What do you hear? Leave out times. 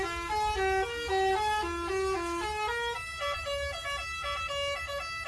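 Bus telolet basuri horn, a multi-tone air horn, playing a continuous tune of short notes that step up and down, over the low rumble of the bus engine.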